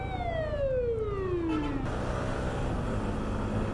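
Ambulance siren holding one steady tone, then sliding steeply down in pitch and dying away about one and a half seconds in. After that comes a steady rush of motorcycle engine and wind noise from a Suzuki Gixxer SF.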